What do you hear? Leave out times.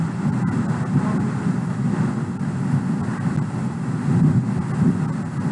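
Steady low rumbling noise with no clear rhythm or pitch, swelling slightly now and then.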